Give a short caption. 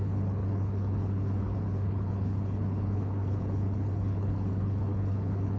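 Cabin drone of an ATR 42-600 turboprop airliner in cruise: its propellers and engines give a steady, loud low hum over a rushing noise.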